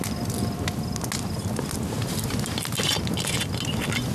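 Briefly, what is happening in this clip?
Wood campfire burning, crackling with irregular sharp pops.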